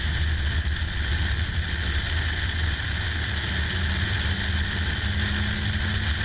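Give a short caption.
Stock 2003 Mazda Miata's 1.8-litre four-cylinder engine running at track speed, mixed with heavy wind rush from the open top on the microphone. The sound stays steady, with no sharp shifts or revs.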